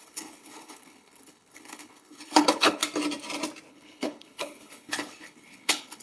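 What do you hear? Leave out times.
Rusty pressed-steel toy jeep parts being handled and taken apart by hand: irregular metallic clinks, clanks and scrapes with a slight ring as the body, windshield frame and grille knock and shift.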